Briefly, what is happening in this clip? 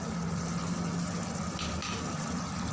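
Watery potato curry boiling in an uncovered kadai, a steady bubbling hiss.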